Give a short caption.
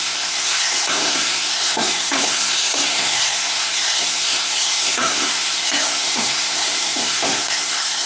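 Chopped onions, tomatoes and green chillies sizzling in oil in a metal kadai as a metal ladle stirs them, clinking and scraping against the pan at irregular intervals. The vegetables are being sautéed until soft and the raw smell is gone.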